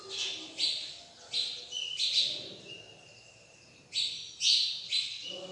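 Chalk writing on a blackboard: a run of short, scratchy strokes, a few of them drawn out into a thin, steady squeak.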